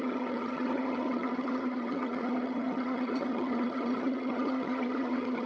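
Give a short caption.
A 40-horsepower boat motor running with a steady hum as the boat moves along at low speed, heard through a television speaker.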